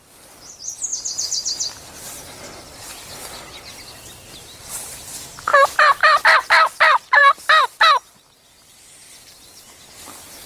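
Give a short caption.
Wild turkey yelping.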